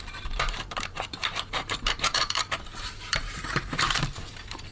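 Plastic housing of a vintage toy periscope being prised apart by hand: irregular sharp clicks, creaks and scrapes as its clips and tabs give way, the loudest snap about four seconds in.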